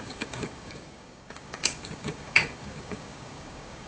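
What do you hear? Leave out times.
Handling clicks and light knocks from a Samsung NX 60mm F2.8 macro lens turned over in the hands.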